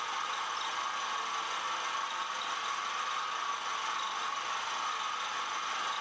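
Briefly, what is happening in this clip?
Milling machine end mill taking a light 0.25 mm cut in the cast-iron fork of a shaper's rocker arm: a steady, even cutting noise with a grating, ratchet-like texture that does not let up.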